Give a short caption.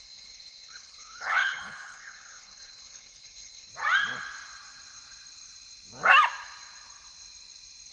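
Side-striped jackal giving yelping barks.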